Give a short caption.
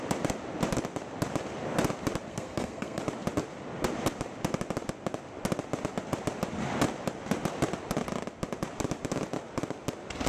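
Fireworks display at close range.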